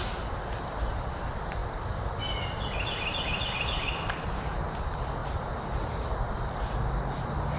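Steady, even rush of a shallow creek flowing over rocks, with a bird calling a few times about two and a half seconds in.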